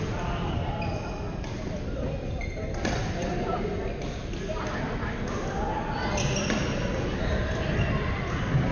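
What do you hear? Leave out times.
Echoing sports hall with badminton played on several courts: sharp racket-on-shuttlecock strikes at irregular moments over a steady background of players' voices.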